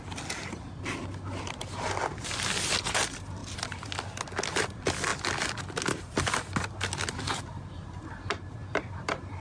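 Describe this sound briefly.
Hands packing a small cardboard mailer box: crinkling of cellophane-wrapped sticker packs and bubble wrap, and cardboard flaps folding and scraping, with many small taps and clicks throughout.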